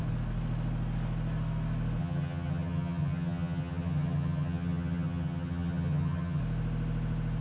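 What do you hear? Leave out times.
An engine idling steadily with an even low hum, most likely the work platform's vehicle engine kept running beneath the crew.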